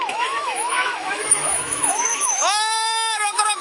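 Emergency vehicle siren on a fast rising yelp, each sweep climbing and dropping about two to three times a second. About two and a half seconds in, a steady horn-like tone cuts in for under a second before the yelp resumes.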